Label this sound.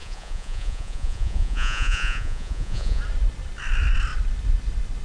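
crow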